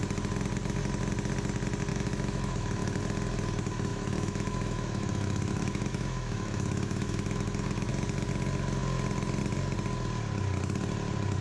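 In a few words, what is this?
saw engine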